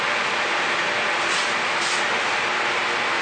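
Steady low background hiss with two soft swishes near the middle: a Princeton Catalyst silicone spatula being drawn through wet acrylic paint on a canvas.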